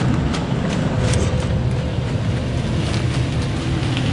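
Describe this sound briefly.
Diesel engine of a Thaco Forland FC950 4WD truck working steadily under load as the truck climbs a steep dirt slope, a low drone with scattered clicks and crackles over it.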